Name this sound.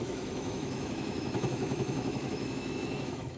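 sewing machine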